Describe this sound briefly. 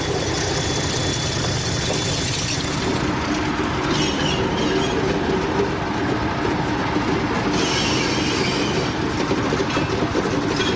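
English Electric Di-class diesel-electric locomotive running slowly under its own power on a test run, towing a dead locomotive past, with its engine running steadily and wheels clicking over the rails.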